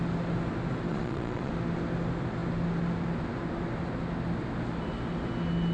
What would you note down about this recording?
in the station platform, Sony PCM D50+ Soundman OKM II